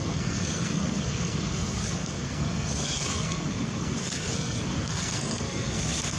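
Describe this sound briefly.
Steady outdoor background rumble and hiss.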